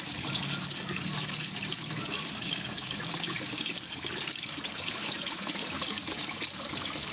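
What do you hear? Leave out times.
Water flowing steadily through a small roadside drain channel, a continuous rushing trickle over stones.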